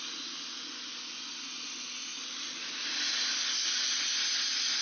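Hot-air rework station blowing a steady hiss of 400-degree air onto a circuit board to melt the solder under a surface-mount photo solid-state relay, over a low steady hum. The hiss grows louder and rougher about three seconds in.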